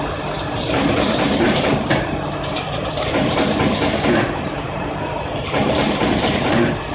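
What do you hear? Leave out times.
Cardboard partition assembler machine running, a steady motor hum under repeated, irregular mechanical knocks and clatter as it interlocks and feeds out cardboard partitions.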